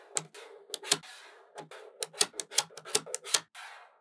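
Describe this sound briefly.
Small magnetic balls clicking and snapping together as strips and sheets of them are pressed onto a model's walls. Single sharp clicks alternate with stretches of dense rattling and rubbing as the balls shift and roll against each other.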